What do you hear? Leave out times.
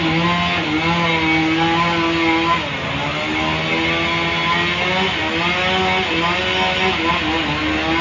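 Toyota forklift engine running under load, its pitch rising and falling as it lifts and carries a large log.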